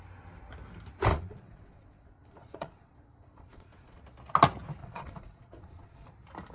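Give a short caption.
A power screwdriver backs out the screws that hold an RV absorption fridge in place.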